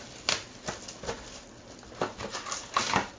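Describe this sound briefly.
Silver foil baseball card packs being handled and opened: irregular crinkling of the foil wrappers, with quick sharp crackles throughout.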